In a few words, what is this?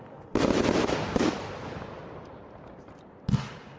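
fireworks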